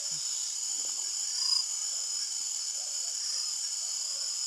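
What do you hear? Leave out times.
Steady, high-pitched night chorus of insects, crickets among them.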